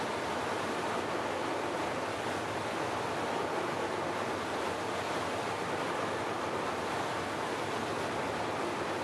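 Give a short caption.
Steady, even rushing noise that does not change as the jetfoil moves away, so it comes from around the microphone rather than from the boat.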